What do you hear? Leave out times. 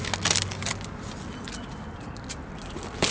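Shopping cart being pushed over concrete sidewalk and asphalt, its wheels and frame rattling with many irregular clicks and knocks.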